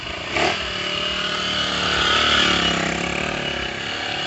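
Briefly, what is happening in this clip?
Small motorcycle engine running on the throttle as the rider holds a wheelie. It grows louder and softer as the bike circles past.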